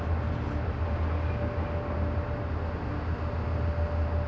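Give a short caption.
P&H 2800XP electric mining shovel running with a deep, steady rumble and a constant whine above it.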